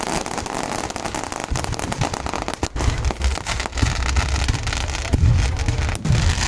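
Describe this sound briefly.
Aerial fireworks launching and bursting: a string of sharp bangs and deep booms.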